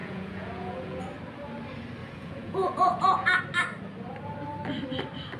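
A child laughing in a short run of giggles about two and a half seconds in, over a quiet background.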